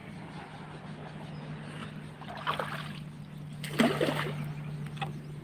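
Steady low hum of a boat engine running, with a couple of brief splashy noises about two and a half and four seconds in.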